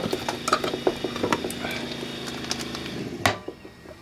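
Frozen beef short ribs being set into a ceramic slow-cooker crock, with a run of small knocks and scrapes, then one sharp clink about three and a half seconds in as the glass lid is set on. A steady low hum runs underneath.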